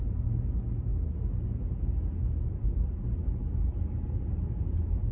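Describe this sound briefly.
Steady low rumble of road and engine noise heard inside a car cruising at highway speed on a concrete toll road.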